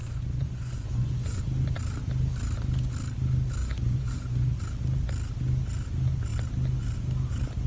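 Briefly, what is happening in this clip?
Mother cat purring steadily while her newborn kittens nurse at her belly, a low, even rumble that pulses without a break.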